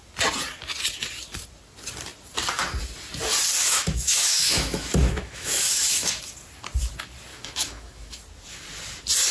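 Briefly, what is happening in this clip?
Paper handling: glossy album photobook pages and photocards being flipped, slid and rustled by hand, in irregular swishes, with a few light knocks as things are set down on the table.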